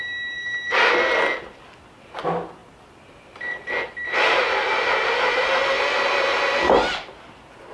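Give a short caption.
Cordless drill with a 1/4-inch bit boring through holes in a toboggan's base and crossbar.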